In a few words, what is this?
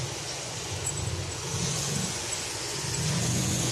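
motorcycle engine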